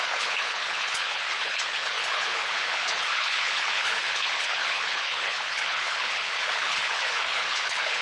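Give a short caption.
Pouring rain falling steadily: a dense even hiss with scattered sharp ticks.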